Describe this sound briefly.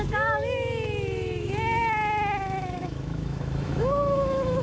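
Motorcycle engine running steadily as it rides along.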